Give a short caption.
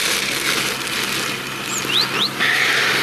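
Loose snow scooped by hand into a plastic bag, the bag crinkling and the snow hissing in several bursts. A few short bird chirps in the background.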